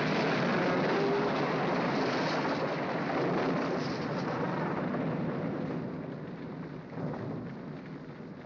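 A large bonfire, the burning wicker effigy, burning with a dense, steady rushing noise that fades away over the last few seconds.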